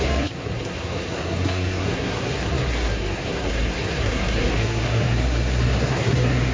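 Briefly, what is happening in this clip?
Heavy rain falling steadily on a tiled roof, with a low rumble that swells and fades underneath.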